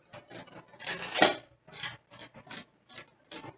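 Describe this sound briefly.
Cardboard trading cards being handled and slid one behind another in the hand: an irregular string of faint, short papery swishes and flicks.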